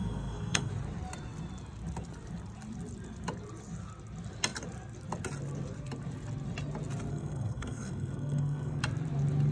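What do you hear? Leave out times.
A metal spoon stirs and scrapes thick shrimp paste cooking with brown sugar in a stainless steel saucepan, with scattered sharp clicks where the spoon knocks the pot.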